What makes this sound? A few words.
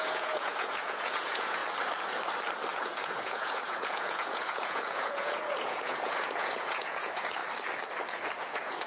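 applause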